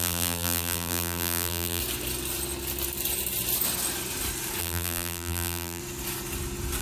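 Metal shopping cart rolling fast over asphalt, its wheels and wire basket rattling steadily over a low hum, with a few low thumps near the end.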